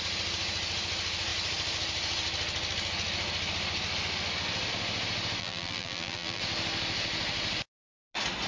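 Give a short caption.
Band sawmill running steadily: a low machine hum under the hiss of the blade cutting through a log.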